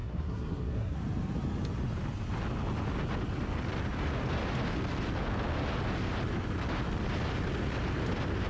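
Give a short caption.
Steady, heavy wind rumble on the microphone of a camera riding an electric dirt bike down a dirt trail.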